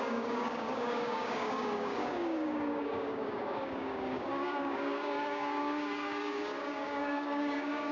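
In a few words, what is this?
race car engine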